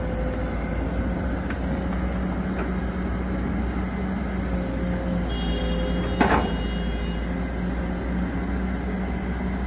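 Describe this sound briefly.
Kobelco SK200 excavator's diesel engine running steadily under working load.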